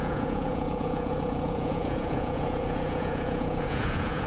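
Kawasaki Z900RS inline-four idling steadily through a K-Factory titanium full exhaust, with no revving. A brief rush of noise comes near the end.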